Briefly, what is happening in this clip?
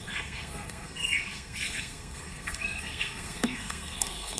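Small birds chirping in short, scattered calls, with a few sharp clicks in between.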